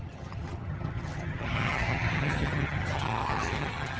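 Road traffic: a steady low rumble, with a passing vehicle's hiss swelling and fading over about two seconds in the middle.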